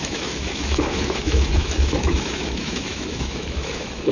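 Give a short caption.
A large flock of sheep and goats walking past on dry gravel: the steady patter and shuffle of many hooves, with recurring low thumps.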